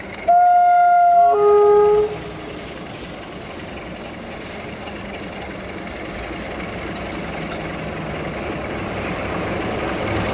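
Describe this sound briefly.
LDE2100 (060-DA) diesel-electric locomotive approaching with a freight train, its engine and wheel rumble growing steadily louder.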